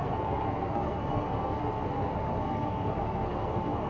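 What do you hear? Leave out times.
Caterpillar C9 diesel engine of a 2004 Neoplan AN459 articulated bus running steadily, heard from inside at the back of the bus, with a steady high whine over its low drone.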